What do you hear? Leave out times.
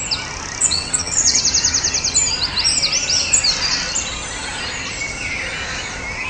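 Birds chirping and calling in short, scattered notes.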